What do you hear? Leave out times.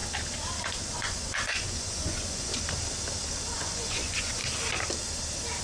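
Light clicks and taps of a small 3D-printed plastic case being handled and its lid pulled off.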